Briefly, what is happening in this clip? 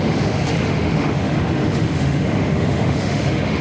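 Steady low rumble of a GWR Class 802 train running at speed, heard from inside the passenger coach: wheels on rail and running noise at an even level, with a few faint ticks.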